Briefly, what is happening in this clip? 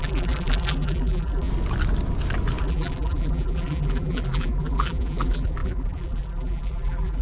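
Close handling noise: rustling and crackling clicks over a steady low rumble.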